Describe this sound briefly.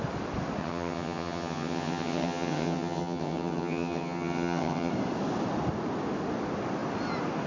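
Heavy Atlantic surf breaking on a sandy beach and washing around the rocks, a steady rush of waves.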